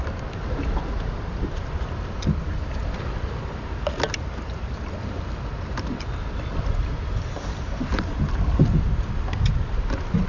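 Wind buffeting the microphone as a heavy, uneven low rumble, loudest about two-thirds of the way through, with scattered sharp clicks and knocks over it.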